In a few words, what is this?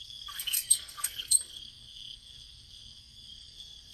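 motor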